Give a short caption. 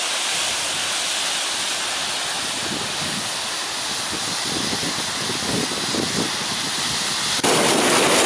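Waterfall rushing.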